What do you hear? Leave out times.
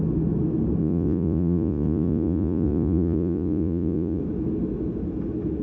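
Cabin noise of a Boeing 737 taxiing after landing: the jet engines at taxi power give a steady low rumble and hum.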